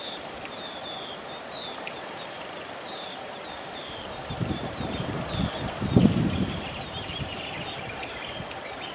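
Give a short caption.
Outdoor ambience: a steady high-pitched insect drone.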